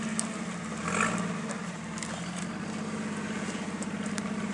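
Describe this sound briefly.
A Jeep's engine running steadily at low revs as it crawls off-road, with twigs and branches cracking and snapping several times over it.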